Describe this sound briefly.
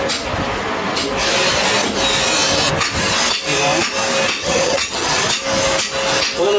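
Hand hammer striking red-hot leaf-spring steel on an anvil, forging a knife blade.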